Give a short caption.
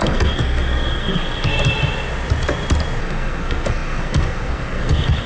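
Typing on a computer keyboard: irregular keystroke clicks, a few at a time with short pauses in between.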